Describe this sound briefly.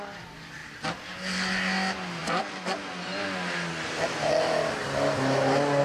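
VW Golf 1 GTI race car's four-cylinder engine revving hard up the hill, its pitch climbing through each gear and dropping at the shifts and when braking for corners. A few sharp cracks stand out along the way.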